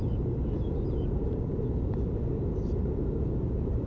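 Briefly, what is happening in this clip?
Steady low rumble of traffic on an elevated expressway.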